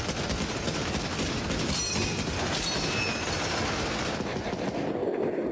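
Dense battle gunfire from a war-film soundtrack: continuous machine-gun and rifle fire packed together over a steady low rumble, easing slightly in the high end near the end.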